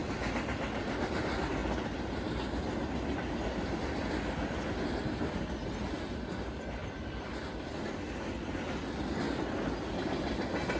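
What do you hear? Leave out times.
Freight train flatcars rolling past at a grade crossing.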